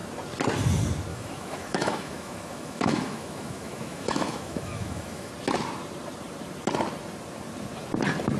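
Tennis rally on a grass court: rackets strike the ball back and forth, a sharp pock roughly every second and a quarter, about eight hits in all, with two in quick succession near the end.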